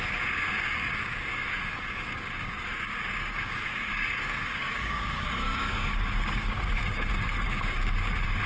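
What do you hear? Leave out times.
Suzuki V-Strom 650's V-twin engine running as the motorcycle rides a dirt road, with rushing wind noise on the microphone.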